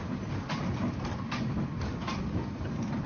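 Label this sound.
steam locomotive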